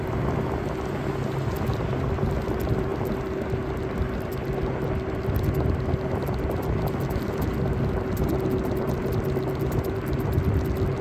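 Riding an electric scooter: wind buffets the microphone and the wheels rumble on the road, with a steady hum under it. It gets louder and rougher near the end.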